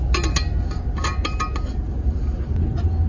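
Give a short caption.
A spoon stirring tea in a metal camping mug, clinking against its sides in short bursts several times, over a steady low rumble.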